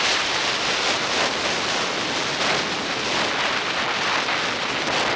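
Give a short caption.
Skis sliding and scraping over a groomed snow piste at speed, mixed with wind buffeting the camera microphone.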